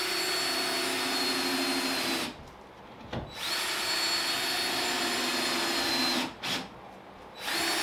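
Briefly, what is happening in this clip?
Cordless drill driving star-drive screws through cement board into wall studs.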